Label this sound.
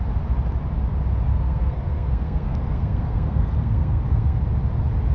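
road traffic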